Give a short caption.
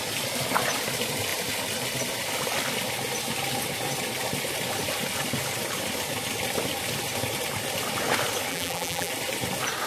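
Steady trickle and splash of a small stream of water pouring off the bank into a river, with a few faint splashes from hands working in the water.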